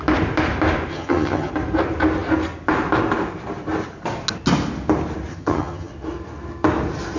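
Chalk writing on a chalkboard: irregular taps and short scratching strokes as letters are written.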